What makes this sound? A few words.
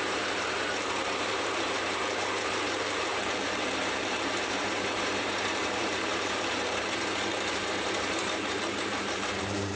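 metal lathe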